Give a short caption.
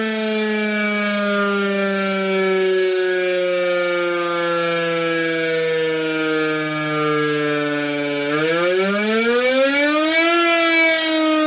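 Civil-defence siren sounding the German ABC-Alarm, the warning of a nuclear, biological or chemical hazard, given as a wailing tone.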